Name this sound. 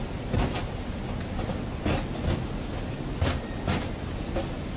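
balloon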